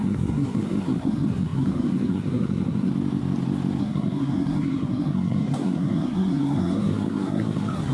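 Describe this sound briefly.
Motorcycle engine idling steadily close by.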